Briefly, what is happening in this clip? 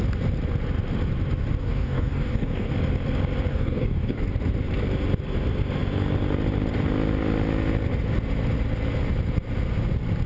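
Motorcycle engine running under way over heavy wind and road rumble on the bike-mounted microphone.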